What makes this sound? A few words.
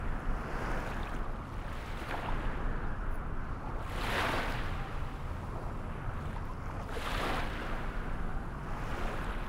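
waves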